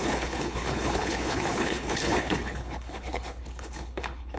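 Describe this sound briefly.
Paper microwave-popcorn bag crinkling as it is handled and opened.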